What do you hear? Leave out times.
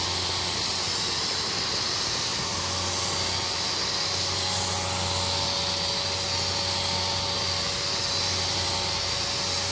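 Motor of a carpet-cleaning machine running steadily with a held whine.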